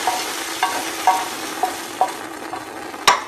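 Light taps of a utensil scraping the last of a vegetable filling from a frying pan, about two a second, over a fading sizzle. From about two and a half seconds in, a rapid run of loud sharp clicks, about five a second, as the emptied frying pan is set back on the gas stove.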